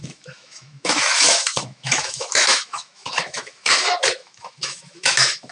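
Trading-card box and foil card packs being handled: several short crinkling, scraping rustles at irregular intervals.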